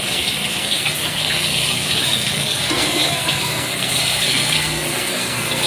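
Banana fritters frying in hot oil in a wok, a steady sizzle, with a steady low hum underneath.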